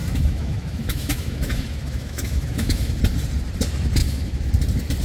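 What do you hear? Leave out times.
A low, steady engine rumble with irregular sharp clicks over it.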